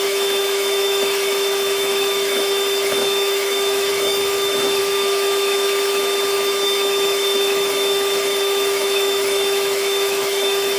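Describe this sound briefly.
Electric hand mixer running steadily at one speed, its beaters whisking eggs in a bowl.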